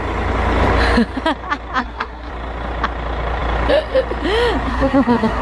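Large coach bus engine running with a deep rumble as the bus moves off, growing gradually louder. A few light clicks about a second or two in, and faint voices near the end.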